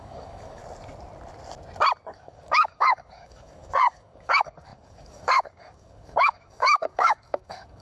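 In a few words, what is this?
dog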